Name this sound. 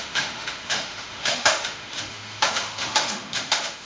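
hydraulic press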